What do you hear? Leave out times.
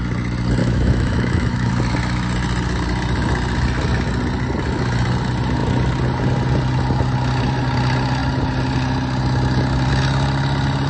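Engine of a tracked rice-hauling cart loaded with paddy sacks, running steadily as it crawls through the mud.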